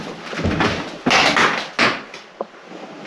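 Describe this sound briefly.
Footsteps knocking and scuffing across a floor littered with cardboard and debris: a handful of knocks and scrapes.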